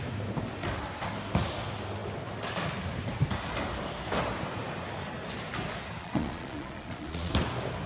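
Inline skate wheels rolling on a wooden vert halfpipe, with a sharp thud each time the skater lands back into the ramp from an air, several times, in a large hall.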